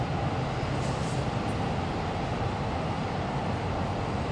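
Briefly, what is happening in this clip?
Steady low rumble of city vehicles.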